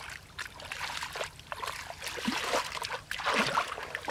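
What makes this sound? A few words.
water splashing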